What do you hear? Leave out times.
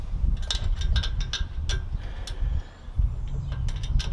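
Hand ratchet clicking in short runs of rapid ratchet clicks as bolts are snugged tight, with a low rumble underneath.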